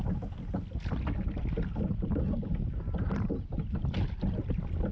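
Double-bladed kayak paddle dipping and splashing in the river, about one stroke a second, over a low rumble of wind on the microphone.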